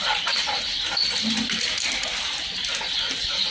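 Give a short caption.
A pack of dogs moving about on a stone mosaic floor: scattered light clicks and scuffs of paws.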